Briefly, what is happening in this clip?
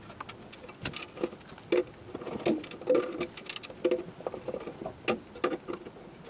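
Hand tools clicking, tapping and scraping against the small metal cabinet of a Philmore Blackbird crystal radio, with scattered knocks of tools being handled and set down.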